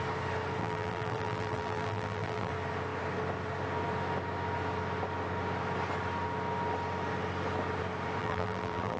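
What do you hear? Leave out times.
KiHa 40 diesel railcar running along the line: a steady low engine drone with a steady high whine over it.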